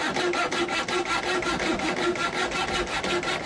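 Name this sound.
hand saw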